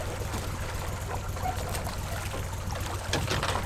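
Water splashing and trickling against a boat's side as a shot alligator is pulled alongside on a line, with a stronger splash about three and a half seconds in. Underneath is the steady low hum of the boat's idling motor.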